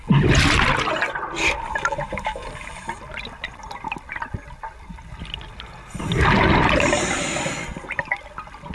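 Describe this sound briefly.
Scuba diver breathing through a regulator underwater.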